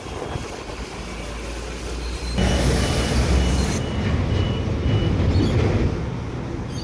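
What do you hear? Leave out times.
Sydney Trains double-deck electric train at the platform and pulling away.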